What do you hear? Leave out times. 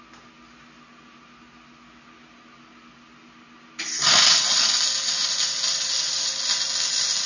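MIG/MAG welding arc of an OTC Daihen CPTX-i 300C set to 280 amps with 1.0 mm steel wire, laying a fillet weld on a steel T-joint.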